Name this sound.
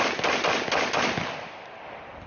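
gunfire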